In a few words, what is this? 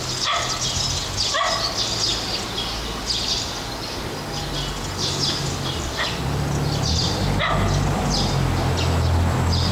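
dog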